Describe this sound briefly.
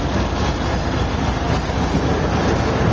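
Freight train of autorack cars rolling past close by: steady wheel-on-rail rumble.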